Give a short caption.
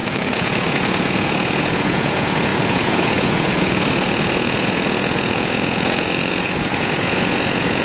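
Several Rupp minibikes' small single-cylinder Tecumseh engines running steadily together at cruising speed, heard from one of the bikes riding in the group.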